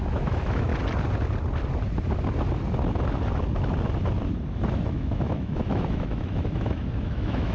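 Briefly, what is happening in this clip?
Loud, steady wind noise buffeting the microphone of a camera on a BMW R1250GS Adventure motorcycle riding at road speed, a low rushing that never lets up.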